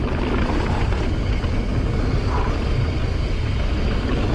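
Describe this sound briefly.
Mountain bike descending a gravel and dirt trail: steady wind rush on the action camera's microphone over rolling tyre rumble, with frequent short knocks and rattles as the bike goes over bumps.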